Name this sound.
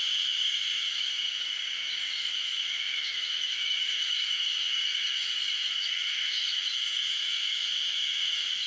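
insects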